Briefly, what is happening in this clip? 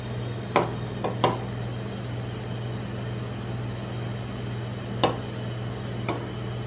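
Aluminium drink can knocking lightly on a metal ice cream roll plate as it is lifted and set down.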